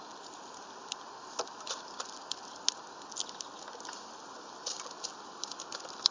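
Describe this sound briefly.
A great tit pecking at peanuts through a mesh feeder bag.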